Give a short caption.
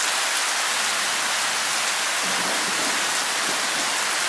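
Thunderstorm.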